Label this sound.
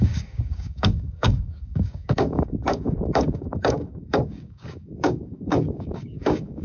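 hammer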